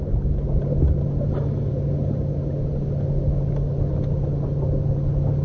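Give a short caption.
Boat motor running steadily: a constant low hum over a rumble.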